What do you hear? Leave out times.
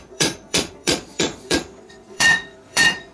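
Blacksmith's hand hammer striking a red-hot gun-barrel tomahawk head on an anvil, each blow ringing.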